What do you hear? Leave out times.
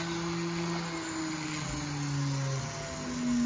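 Handheld rotary grinder spinning at high speed, its bit grinding metal inside a Homelite Super XL-130 chainsaw cylinder's port during porting.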